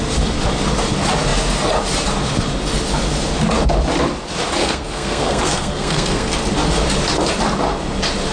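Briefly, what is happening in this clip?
Cardboard box rustling and scraping against a tiled floor, with scattered knocks, as a person wearing the box crawls and rolls over onto the floor.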